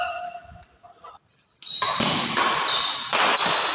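Badminton rally: sharp racket strikes on a shuttlecock. After a brief near-silent gap, the hits come about two seconds in and again about a second and a half later.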